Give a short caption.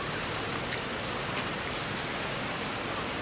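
Steady rushing outdoor background noise with a few faint ticks.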